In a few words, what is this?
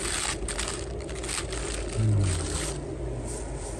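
cabbage leaves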